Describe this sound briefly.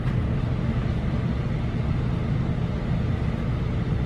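Steady low hum of room noise with no distinct events.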